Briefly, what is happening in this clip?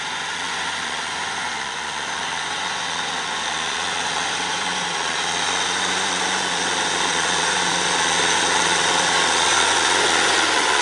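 Kubota M6040 tractor's four-cylinder diesel engine running steadily while it drives a rear rotary tiller through the soil.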